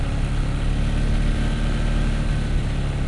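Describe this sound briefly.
ATV engines running steadily while riding, a continuous even drone with a constant pitch.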